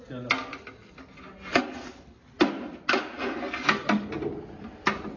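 Metal ladles knocking and scraping against large metal cooking pots as rice is scooped out, with several sharp, irregular clacks.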